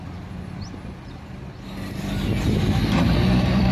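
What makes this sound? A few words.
forklift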